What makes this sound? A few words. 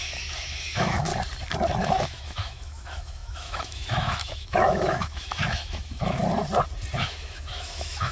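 dog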